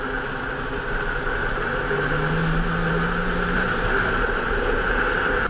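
Side-by-side UTV's engine running steadily as it drives along a dirt trail, heard from the cab; the sound changes abruptly near the end.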